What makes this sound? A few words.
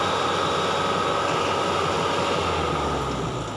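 dump truck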